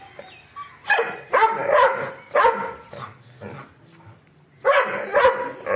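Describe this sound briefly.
A dog barking angrily in fast runs of several barks, with brief pauses between the runs.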